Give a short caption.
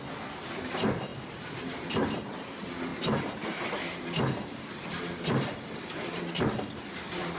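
Sheet-metal factory machinery running, with mechanical punch presses stamping.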